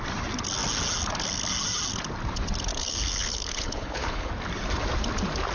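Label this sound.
fishing reel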